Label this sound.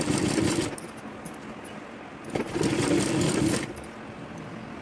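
sewing machine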